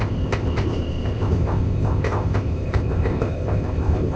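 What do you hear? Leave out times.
New York City subway L train running along the track with a loud, steady rumble and frequent clicks of wheels over rail joints, while its wheels squeal in long, steady high tones that step in pitch.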